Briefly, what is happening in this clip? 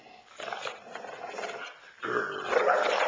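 Dog growling in play while tugging on a rope toy.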